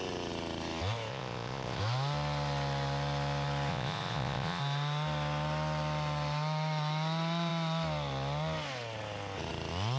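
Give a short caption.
Champion two-stroke chainsaw cutting a fallen log.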